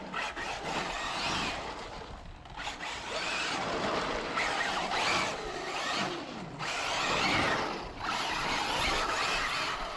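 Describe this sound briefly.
Arrma Infraction RC car's brushless motor whining and its off-road buggy tyres squealing and skidding on concrete as it accelerates and drifts, the sound swelling and fading with each run.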